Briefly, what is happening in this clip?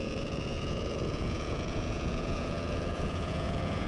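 Yamaha F1ZR two-stroke engine running on the road, its pitch climbing slowly as the bike gathers speed in a low gear, with heavy wind rumble on the microphone.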